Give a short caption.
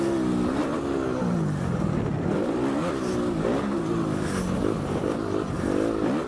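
Suzuki RM-Z250 four-stroke single-cylinder motocross engine under hard riding, its pitch rising and falling again and again as it is revved out, shifted and backed off.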